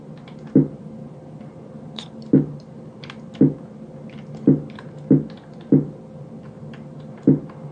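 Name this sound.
keyboard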